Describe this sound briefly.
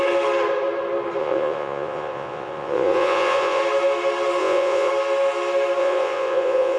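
Steam locomotive's chime whistle blowing a chord of several notes in four blasts, long, long, short, long: the grade-crossing signal. Each blast slides up slightly in pitch as it opens, over the low running noise of the approaching train.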